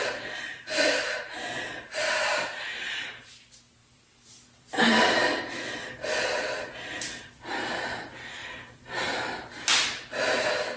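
A woman breathing hard from the effort of kettlebell squats and overhead presses, with short gasping breaths about once a second. The breathing stops for about a second near the middle. A single sharp click comes about nine and a half seconds in.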